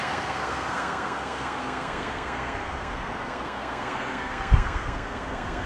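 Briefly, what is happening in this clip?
Jet aircraft engines running steadily at a runway, with gusty storm wind buffeting the microphone in low rumbles.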